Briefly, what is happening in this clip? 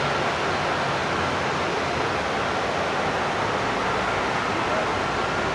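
Jet engines of a taxiing Boeing 737 at low thrust: a steady, even roar with a faint high whine running through it.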